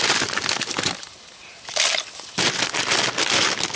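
Plastic bag of dry pasta crinkling in bursts as it is shaken and tipped into a pot, with a sharp snap about two seconds in.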